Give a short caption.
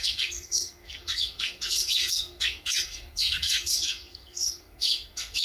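Small wild birds chirping: many short, high calls in quick succession, often overlapping.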